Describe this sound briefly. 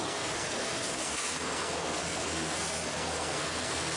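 Toilet paper rewinding line running, a steady mechanical noise.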